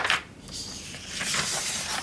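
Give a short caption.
Origami paper being handled, slid and creased by hand on a wooden table: irregular rustling bursts with sharp crackles as a large sheet is folded in half diagonally.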